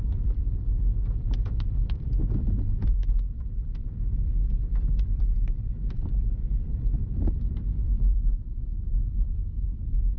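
A car on the move, heard from inside: a heavy, steady low rumble of engine and road, with scattered sharp knocks and rattles.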